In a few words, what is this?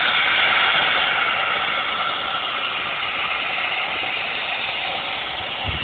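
hiss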